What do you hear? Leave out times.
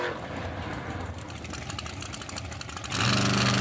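Drag race car engines at the strip: several full-throttle runs, each with the engine note climbing as the car accelerates, cut together with quieter stretches of engine running in between.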